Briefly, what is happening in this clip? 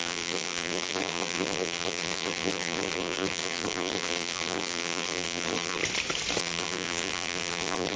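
Steady rain: a continuous hiss with many close, sharp drop impacts, growing denser for short spells now and then.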